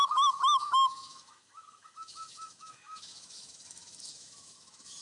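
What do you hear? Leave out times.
Zebra doves cooing back and forth.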